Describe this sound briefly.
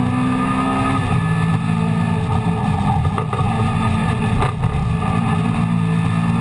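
Mini Miglia race car's BMC A-series four-cylinder engine at racing revs, heard loud from inside the cockpit. The revs climb and drop again and again as the car is driven hard around the circuit.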